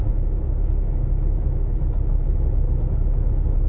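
Semi truck's diesel engine running, a steady low drone heard inside the cab while creeping in highway traffic.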